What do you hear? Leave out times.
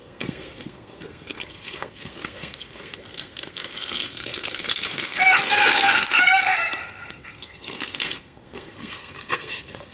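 Plastic snack and candy wrappers crinkling and rustling as they are handled and taken out of a nylon drawstring bag, in short irregular spells with pauses between.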